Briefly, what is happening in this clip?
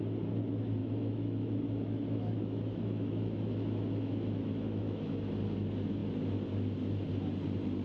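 Diesel engines of wheeled armoured military vehicles running as they drive on dirt tracks.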